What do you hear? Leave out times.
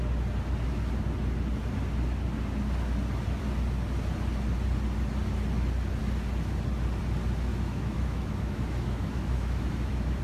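A motorboat's engine running steadily at cruising speed, a constant low drone, under the rushing noise of the churning wake water.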